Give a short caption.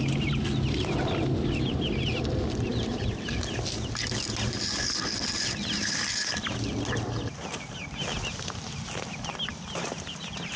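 Young chickens calling with many short high chirps and soft clucks, mixed with rustling and snapping of conifer branches and brush.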